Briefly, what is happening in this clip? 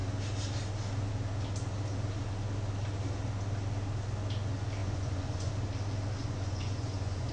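Patties frying in oil in a pan, an even sizzle dotted with small crackles, over a steady low hum.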